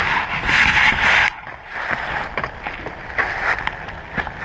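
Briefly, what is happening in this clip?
Muffled rustling with scattered knocks and clicks of gear being handled close to the microphone.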